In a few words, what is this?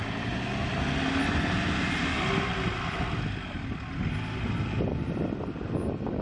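ute engine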